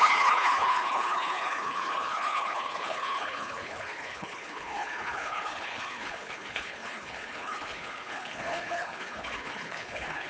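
Audience applauding, loudest at the start and tapering off over the first few seconds, with voices heard over the clapping.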